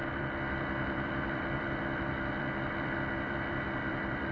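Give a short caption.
Paramotor engine and propeller running steadily in flight, heard close up from a camera mounted on the frame.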